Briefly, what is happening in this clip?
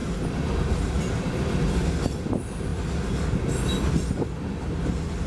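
Loaded coal train cars rolling past at a grade crossing: a loud, steady rumble and clatter of steel wheels on the rails.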